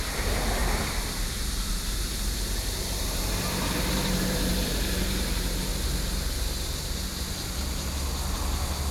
挖仔尾自然生態公園, Bali District - In the entrance to the park
In the entrance to the park, Cicadas cry, Traffic Sound, hot weather
Sony PCM D50+ Soundman OKM II..